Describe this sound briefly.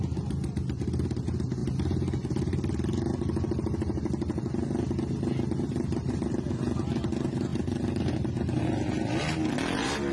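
Modified drag-racing motorcycles on their stands with engines running at a steady high idle.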